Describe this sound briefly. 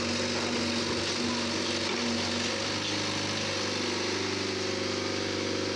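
Caterpillar 308B mini excavator's diesel engine running steadily as the machine tracks down off a trailer.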